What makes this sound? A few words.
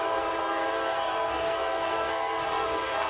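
train horn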